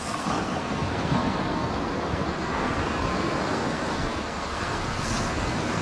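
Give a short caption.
Small surf breaking and washing up a shell beach: a steady rush of water that swells and eases, with wind buffeting the microphone.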